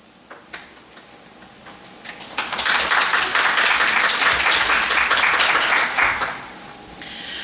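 Audience applauding: clapping begins softly about two seconds in, holds full for a few seconds, then dies away near the end.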